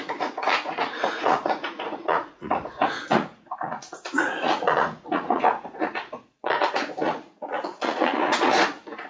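Pruning shears working on the thin branches of a Japanese maple, a rapid, irregular run of clicks, snips and scratchy handling sounds.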